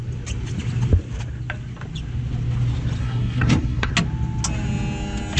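A few knocks and clicks as the driver gets into the Honda-engined drift truck, over a steady low hum. Near the end the ignition comes on with a brief electric buzz, then the starter cranks the engine in a rapid, rhythmic churn.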